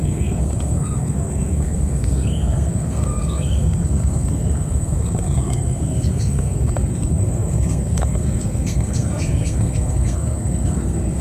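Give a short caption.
Baby monkey giving scattered faint, short squeaky calls.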